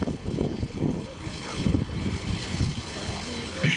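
A man's voice over a PA loudspeaker system, muddy and indistinct, with no clear words.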